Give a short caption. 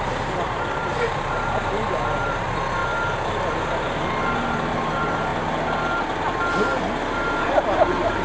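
Aerial ladder fire truck's diesel engine running as it manoeuvres.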